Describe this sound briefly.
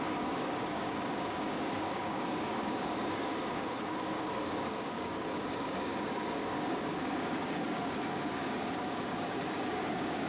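Helicopter in flight heard from inside the cabin: a steady mix of engine and rotor noise with a thin, steady high whine over it.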